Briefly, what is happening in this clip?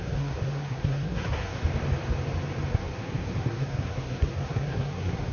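An engine running at a steady idle, a loud low even hum.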